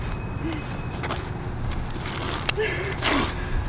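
Steady low outdoor rumble with a few faint, short voice sounds and a couple of soft clicks.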